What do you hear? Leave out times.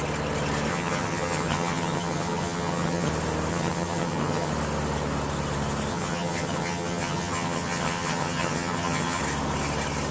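Honda GCV160 single-cylinder mower engine on a Harmony II HRZ216 running at a steady, even speed with no surging, now that its carburetor has been cleaned.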